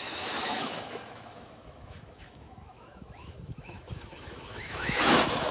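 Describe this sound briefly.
Traxxas Rally Fiesta electric RC car driving over grass and dry leaves: motor whine and tyres rustling through the leaves.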